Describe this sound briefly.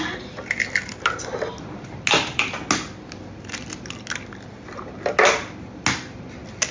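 Eggs being cracked one after another into a ceramic dish: a long run of sharp shell cracks and crunching as shells are broken open.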